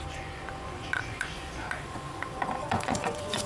Fu-Ming-Zhai 福鳴齋工藝社 - Customer testing the drumstick
Customer testing the drumstick in the traditional instrument store.
Tainan City, Taiwan